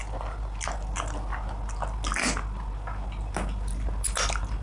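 Close-miked eating sounds: wet chewing and mouth smacks as fish and pounded yam in okra soup are eaten with the fingers. A louder smack comes about halfway through, with several more sharp clicks near the end, over a low steady hum.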